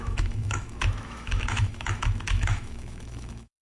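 Irregular light clicking of a computer keyboard and mouse, a dozen or so sharp clicks spaced unevenly.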